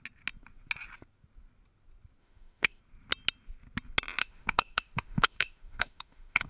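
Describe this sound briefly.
Movement and handling noise as someone walks through dry brush with a fishing rod and a plastic bucket: irregular sharp clicks and clinks with scraping, in clusters with short lulls between.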